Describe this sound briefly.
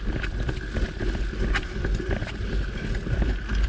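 Mountain bike rolling along a dirt singletrack: wind rumbling on the camera's microphone over continuous tyre and riding noise, with scattered small clicks and rattles from the bike.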